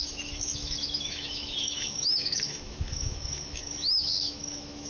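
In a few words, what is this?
bird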